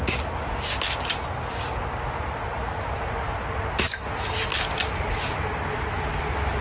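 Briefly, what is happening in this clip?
Daisy Red Ryder lever-action BB gun being cocked and fired over and over, with sharp metallic clinks of BBs striking metal spinner targets.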